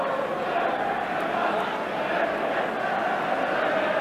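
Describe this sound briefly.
A large football stadium crowd, many voices together in a steady din that slowly grows louder.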